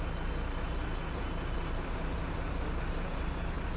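Heavy diesel engine running steadily with a low, even hum.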